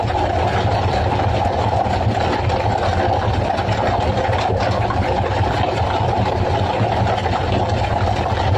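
A fishing boat's engine running steadily. It cuts in abruptly just after the start.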